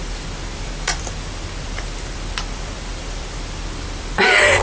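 Small clicks from a plastic lip gloss tube and its wand being handled, one about a second in and a fainter one later. Near the end comes a short, loud breathy sound.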